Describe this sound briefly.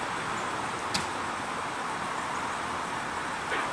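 Steady noise of road traffic and idling vehicles.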